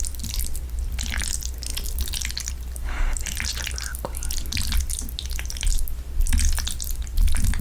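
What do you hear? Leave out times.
Close-miked chewing of creamy chicken and shrimp fettuccine alfredo.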